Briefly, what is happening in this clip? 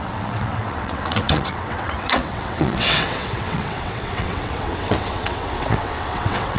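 Vehicle door being handled as someone climbs up a perforated metal step into the cab: a few separate knocks and clicks over a steady low hum.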